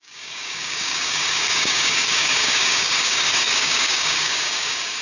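Balsamic vinegar boiling hard in a small pan, reducing: a faint, steady bubbling hiss that fades in and fades out.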